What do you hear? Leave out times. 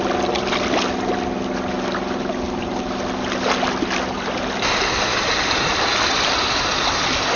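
Boat diesel engines running with a steady, several-toned hum over the wash of river water.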